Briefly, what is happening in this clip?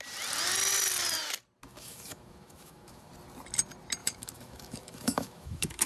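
Handheld power drill boring through a steel shelf standard in several separate runs, its pitch sliding as the speed changes.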